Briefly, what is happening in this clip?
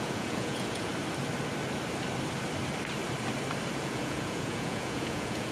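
Car engine running steadily at low revs, with a few faint clicks along the way.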